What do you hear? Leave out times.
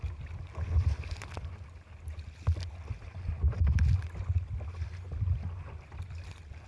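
Choppy water splashing and slapping around a sea kayak as it is paddled, with louder splashes now and then, over a steady low rumble of wind buffeting the microphone.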